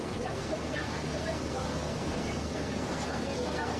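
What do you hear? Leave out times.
Tour boat under way: the engine runs with a steady low drone under a continuous rush of water and wind, with people's voices faintly in the background.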